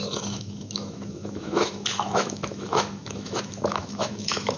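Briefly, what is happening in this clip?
Close-miked chewing and mouth sounds of someone eating rice and curry by hand.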